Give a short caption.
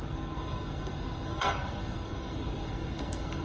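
Two small handling clicks as fabric is worked into a sewing machine's metal ruffler foot.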